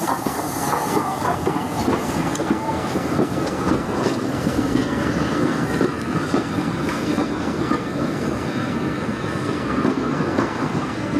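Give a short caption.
Steam train of vintage carriages rolling slowly past at close range.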